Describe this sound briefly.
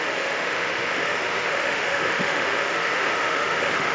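A motor vehicle's engine running steadily, a constant drone with a faint whine on top.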